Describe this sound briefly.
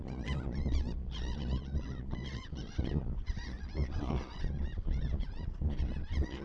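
A flock of seabirds calling over the boat.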